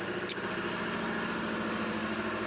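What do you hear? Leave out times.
A few clicks and a faint steady hum.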